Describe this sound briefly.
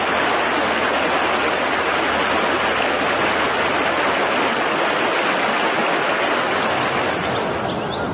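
Shallow snowy mountain stream rushing over rocks.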